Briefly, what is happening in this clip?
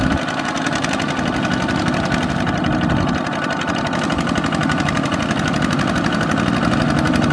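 Single-cylinder diesel engines of two-wheel walking tractors running under load as they pull loaded trailers through deep paddy mud, getting louder as they come closer.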